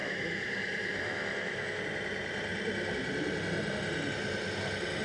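Radio-controlled scale tipper truck driving on dirt: a steady whir with a high whine and a hiss over it, no pauses.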